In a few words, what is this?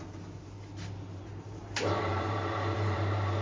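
dough mixer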